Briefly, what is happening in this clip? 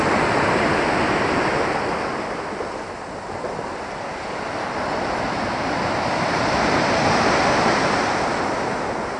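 Black Sea waves breaking and washing over a pebble beach.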